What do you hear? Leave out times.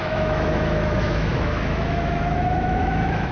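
Sodi 270 cc four-stroke kart engine running hard, its pitch climbing as it accelerates and falling away several times as it comes off the throttle, lap after lap of rising and falling revs. A few sharp knocks stand out over it.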